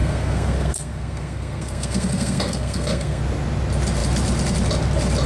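Industrial single-needle sewing machine stitching suit trousers in two short runs, each a rapid, even patter of needle strokes. A steady low hum sounds throughout, with a sharp click about a second in, after which it quietens.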